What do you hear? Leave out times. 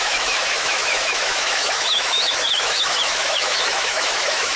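Rushing water with birds singing over it: a steady hiss of flowing water, and bursts of quick high chirps and trilled phrases that come and go several times.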